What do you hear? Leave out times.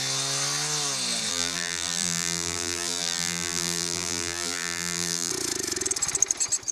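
Hero Splendor fuel-injected single-cylinder engine running while throttle body cleaner is sprayed into its intake.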